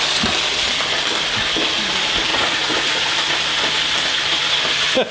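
Chicken livers frying in a wok of hot oil: a steady, loud sizzle that drops off sharply near the end.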